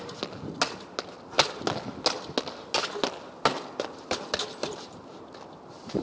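Heavy punching bag being hit by a fast, irregular run of punches and kicks, sharp slaps about two to three a second, thinning out near the end.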